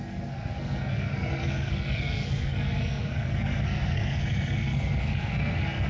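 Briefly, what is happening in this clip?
Tank engines running as tanks drive past.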